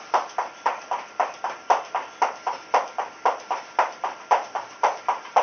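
Rapid, even thumps of sneakers landing on the floor during jumping jacks, about four a second.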